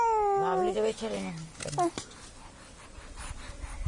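Infant vocalizing: a loud, high squeal that falls in pitch over about a second, followed by a few shorter, lower coos and a brief high sound about two seconds in.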